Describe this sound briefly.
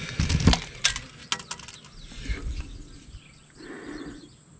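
Knocks, clicks and rubbing of a camera being handled close to its microphone.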